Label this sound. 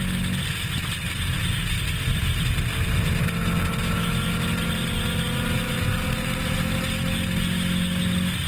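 race car engine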